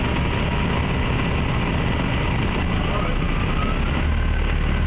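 Orion V CNG transit bus heard from inside the cabin, its Detroit Diesel Series 50G natural-gas engine running as the bus rolls along. A faint whine rises in pitch through the second half, and the low engine rumble grows louder near the end as the bus picks up speed.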